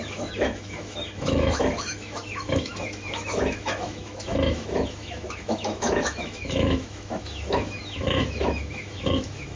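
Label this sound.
pig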